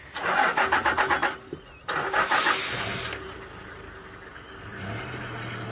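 Vehicle engine cranking with a rapid pulsing, catching about one and a half seconds in, then settling to a steady idle.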